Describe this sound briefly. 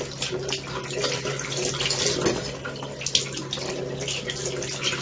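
Tap water running into a ceramic washbasin, the stream splashing unevenly over hands rubbing and rinsing beneath it.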